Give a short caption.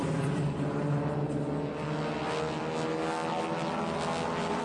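Radial engines of a formation of North American T-6 Texan aerobatic planes droning overhead.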